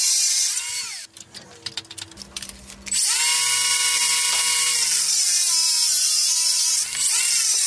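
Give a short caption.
Handheld power tool working metal.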